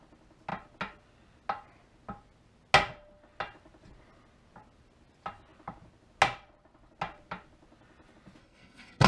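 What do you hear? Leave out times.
Hammer tapping on the U-joint and yoke of a Ford F-150 driveshaft: about twenty irregular sharp metal knocks, some ringing briefly. The tapping frees a freshly installed U-joint that is still a little tight in one direction.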